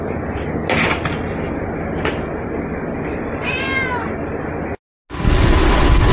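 A white-and-tabby domestic cat gives one short meow a little past three and a half seconds in, after a couple of soft knocks. After a brief dropout, a louder steady low background noise begins.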